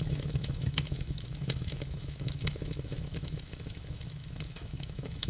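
Wood fire burning, with irregular sharp crackles and pops over a low, steady rumble.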